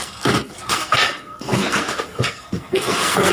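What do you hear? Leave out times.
Unpacking by hand: plastic bags, cardboard packaging and hard plastic parts rustling and clattering in irregular bursts.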